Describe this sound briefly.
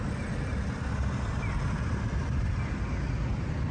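Steady low outdoor rumble of distant traffic, with a few faint, short, high chirps here and there.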